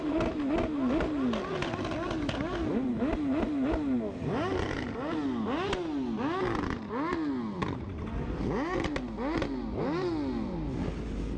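Several four-cylinder sport motorcycle engines revving, their pitch rising and falling in repeated throttle blips about twice a second, overlapping one another as the bikes pull away at low speed.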